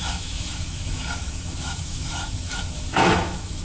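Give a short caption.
Silicone spatula stirring spiced vegetables in a non-stick pan.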